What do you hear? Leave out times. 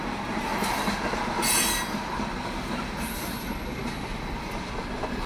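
Norfolk Southern freight train of tank cars rolling past at speed: a steady rumble of wheels on rail, with short high-pitched wheel screeches breaking through several times.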